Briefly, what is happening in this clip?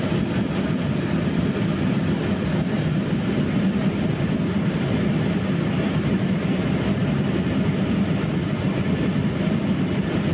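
Steady cabin noise inside an Embraer E195-E2 in flight: the low hum of its Pratt & Whitney PW1900G geared turbofan engines mixed with the rush of air along the fuselage, heard from a window seat over the wing.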